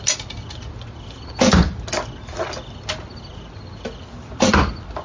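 Two bow shots about three seconds apart, each a sharp bowstring snap followed at once by the arrow's loud thud into the target. Lighter knocks and rattles fall between the shots.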